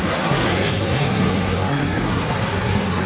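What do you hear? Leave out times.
Steady motor-vehicle engine noise, a low rumble that rises and falls in strength.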